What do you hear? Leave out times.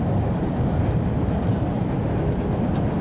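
MBTA Red Line subway train running along the track, heard from inside the passenger car: a steady rumble of wheels on the rails.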